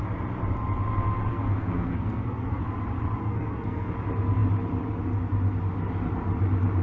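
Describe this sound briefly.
Steady low rumble of a distant heavy vehicle, with faint steady higher tones above it.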